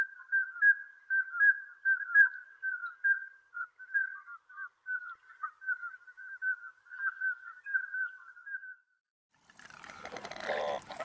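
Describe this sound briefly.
A run of wild duck recordings.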